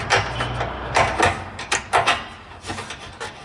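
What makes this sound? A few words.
spanner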